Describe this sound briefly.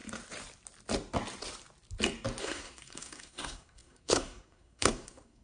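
Hands squeezing, stretching and poking a thick mass of slime with beads mixed in, giving an irregular run of sharp crackles and pops from trapped air and the slime pulling apart.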